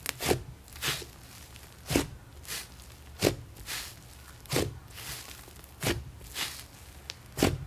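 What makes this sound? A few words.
slime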